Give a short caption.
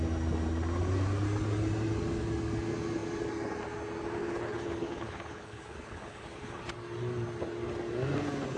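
Can-Am Maverick 1000 side-by-side's V-twin engine, heard from inside the open cab while driving, revving up and easing off again and again as it climbs and drops over sand.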